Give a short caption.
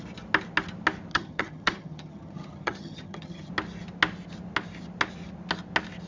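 Chalk writing on a chalkboard.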